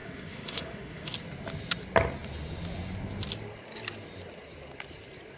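Boots of a marching soldier striking a tarmac parade ground: a string of sharp clicks at an uneven walking pace, with one louder stamp a little past one and a half seconds in, over a low outdoor rumble.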